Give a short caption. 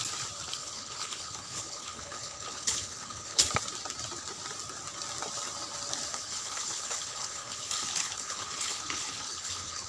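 Rustling and snapping of leaves and twigs as a person pushes through and grabs at dense undergrowth, with scattered sharp cracks, a few of them loud. Under it runs a steady faint high hum.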